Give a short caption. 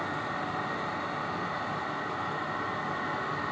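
Steady mechanical whir with a constant high-pitched whine from commercial kitchen equipment, running unbroken, with a few faint clicks.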